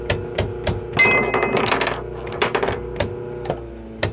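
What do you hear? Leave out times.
Mahlkönig EK43 coffee grinder being knocked and tapped by hand at its spout: a string of sharp metallic knocks.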